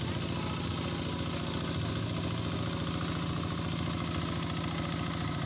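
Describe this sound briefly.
Walk-behind hand tractor's engine running steadily with a rapid, even chugging as it tills a flooded rice paddy.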